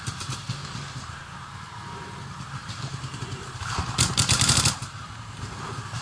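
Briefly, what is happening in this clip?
Paintball markers firing rapid strings of shots in several volleys.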